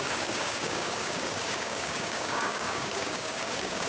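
A dense mass of fish leaping and splashing in a net drawn through shallow water: a steady, rain-like patter of splashes with many sharp slaps.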